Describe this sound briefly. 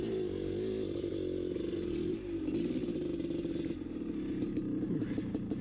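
Maico 700 two-stroke single-cylinder dirt bike engine under load on a steep, rough climb, revving up and falling back several times, with clattering from the bike over the rough ground.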